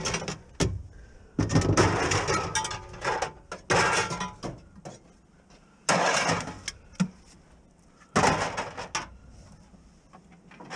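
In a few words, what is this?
bottles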